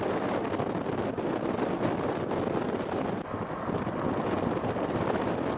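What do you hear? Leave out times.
Steady wind and road noise of a moving vehicle, a constant rush with no pitch or rhythm.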